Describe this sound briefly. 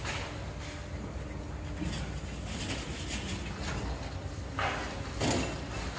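Two long-reach demolition excavators at work: a steady engine and hydraulic drone, with repeated crunching and clattering as the crushers break up concrete and debris falls.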